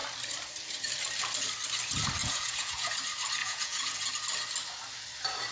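Metal balloon whisk stirring a thin liquid batter in a bowl: a continuous quick patter of small clicks and swishing as the wires strike the bowl and the liquid.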